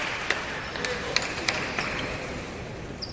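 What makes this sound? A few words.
table tennis ball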